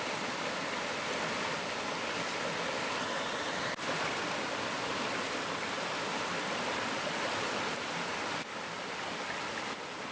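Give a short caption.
Small forest stream splashing over rocks in low cascades into a pool: a steady rush of running water.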